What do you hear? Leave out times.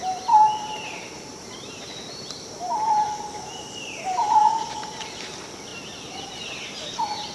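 Forest birdsong.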